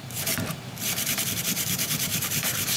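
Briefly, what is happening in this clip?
Metal cleaning brush scrubbing the solvent-wetted cylinder of a Taurus 856 revolver in quick, even back-and-forth strokes, working carbon and lead fouling off the cylinder face.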